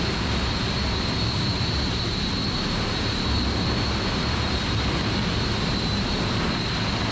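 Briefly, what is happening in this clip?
A wind machine built from several electric ducted fans runs steadily. It gives a constant high whine over a loud rush of blown air.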